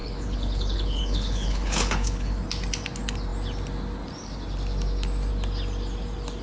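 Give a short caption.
Birds chirping over a steady low hum of room or outdoor background noise.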